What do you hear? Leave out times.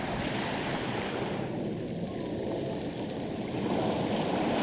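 Distant roar of a USAF F-15's twin jet engines, heard as a steady rushing noise that grows gradually louder.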